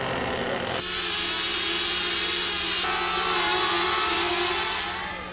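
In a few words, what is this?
model airplane engine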